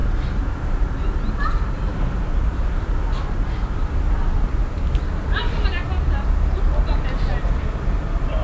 wolfsburg, hauptbahnhof, gleis 1
zugeinfahrt, lautsprecheransage, zugabfahrt, abends
soundmap nrw
- social ambiences, topographic field recordings